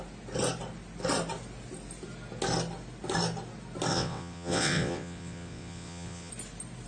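Tailor's scissors snipping through dress fabric, one cut about every two-thirds of a second, stopping about four and a half seconds in; the last snip is the loudest.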